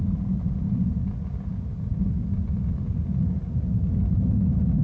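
A low, steady rumble with no distinct bangs or calls, growing louder near the end.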